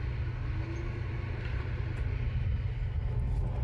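Low, steady outdoor background rumble, with a faint brief tone about a second in.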